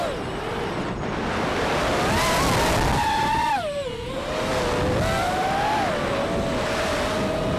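Brushless motors and propellers of a GEPRC Leopard LX6 FPV quadcopter whining, picked up by the onboard camera's microphone, with wind rushing past. The pitch wanders with the throttle, climbs, then drops steeply about three and a half seconds in as the throttle comes off, and rises again.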